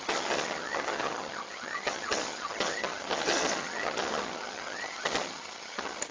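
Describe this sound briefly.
Aerial fireworks bursting.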